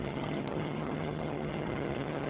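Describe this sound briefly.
Wind buffeting the microphone, with the electric motor and propeller whine of a HobbyZone Firebird Stratos RC plane in flight.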